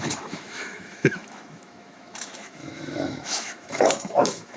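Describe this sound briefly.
An English Mastiff and an American Staffordshire Terrier play-fighting, growling in short sudden bursts.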